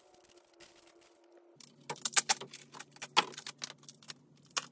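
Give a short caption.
Aluminium foil crinkling and rustling as it is handled.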